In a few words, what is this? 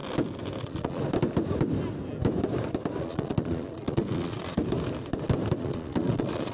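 fireworks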